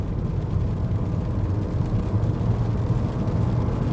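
SsangYong Tivoli's 1.5-litre turbocharged petrol engine pulling under full-throttle acceleration, heard from inside the cabin with road noise. The steady drone grows gradually louder.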